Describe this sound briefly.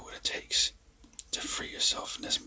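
A man whispering in two phrases.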